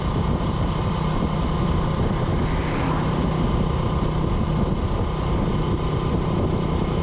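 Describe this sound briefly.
Small motorcycle's engine running at a steady, even speed while being ridden, a constant hum over a steady rush of noise.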